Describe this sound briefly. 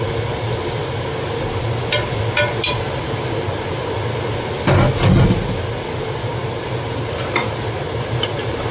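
Zucchini and onion sizzling in a nonstick frying pan as wooden chopsticks and a spatula stir and scrape.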